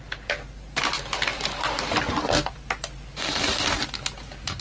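Inflatable air-column plastic packaging crinkling and crackling as it is handled and opened, in an irregular run of sharp clicks and rustles with one louder snap about halfway.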